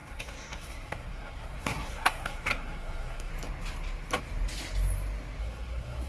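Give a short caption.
Handling noise: a handful of scattered light clicks and taps as fingers touch the large electrolytic capacitors on an amplifier circuit board, over a low rumble.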